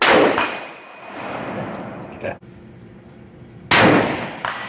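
Two rifle shots from a .223 Remington Tikka T3x bolt-action rifle, about three and a half seconds apart. Each is a sharp crack followed by a long echoing decay and a fainter second report.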